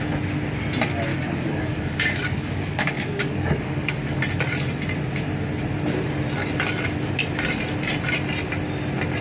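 Steel rod clinking and scraping against a small crucible as molten aluminium is stirred, in many light, irregular metallic ticks over a steady low hum.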